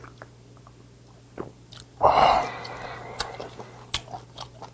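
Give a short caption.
Close-up slurping of knife-cut kalguksu noodles from a hot broth, in several loud slurps.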